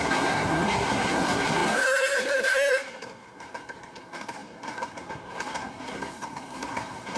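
Miniature ride-on steam train passing close with loud rushing running noise, then giving one steady whistle blast about one and a half seconds in that lasts about a second. After it the open passenger cars roll by more quietly, their wheels clicking over the rail joints.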